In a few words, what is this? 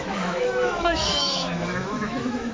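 sheep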